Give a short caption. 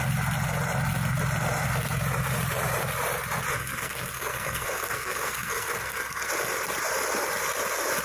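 Phantom Fireworks Treasure Fountain, a ground firework fountain, burning with a steady hiss of spraying sparks.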